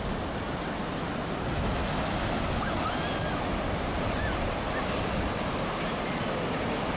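Ocean surf: waves breaking and foam washing through the shallows in a continuous rush.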